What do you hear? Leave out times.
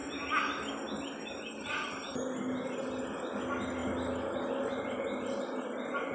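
Rainforest birds calling.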